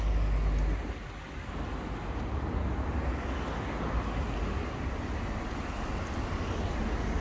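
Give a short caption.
Road traffic: cars driving past close by, their engine and tyre noise rising and fading.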